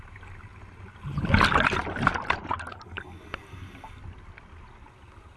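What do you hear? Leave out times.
Scuba diver breathing through a regulator underwater.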